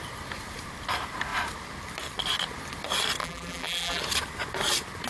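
Chopped tomatoes being scraped off a plastic cutting board into a metal camp pot: a scattered series of light knocks and clicks of the board against the pot, with a few short scrapes.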